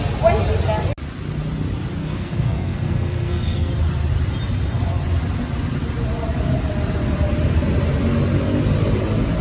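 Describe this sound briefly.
Outdoor city street ambience: people talking nearby over a low rumble of traffic.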